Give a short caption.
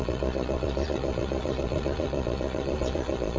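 KTMB Class 26 diesel locomotive's engine running with a steady low rumble.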